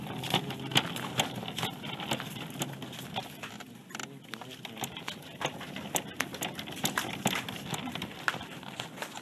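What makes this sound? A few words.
footsteps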